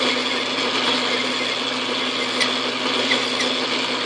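Metal lathe running steadily with a hum, a hand file held against the spinning steel bar to file off a sharp edge.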